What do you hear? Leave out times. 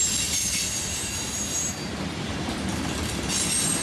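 Freight cars rolling past on a curve.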